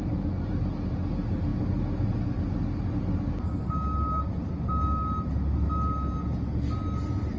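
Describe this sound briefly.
Fire department vehicles' engines running with a steady low hum, opening with a brief siren-like glide in pitch.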